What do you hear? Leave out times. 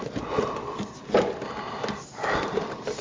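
Irregular rubbing and rustling with a few light knocks, from a hand working among rubber hoses and wiring in a car's engine bay.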